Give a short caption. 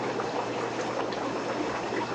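Steady bubbling and running water from a row of aquarium tanks driven by air-powered sponge filters, over a steady hum.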